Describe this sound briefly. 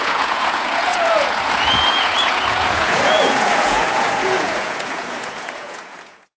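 An audience clapping.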